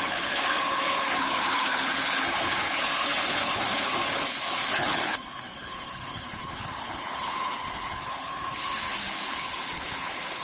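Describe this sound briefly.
2010 DaDee Scorpion automated side-loader garbage truck working, its engine and hydraulics giving a steady whine while the arm lifts and dumps a cart.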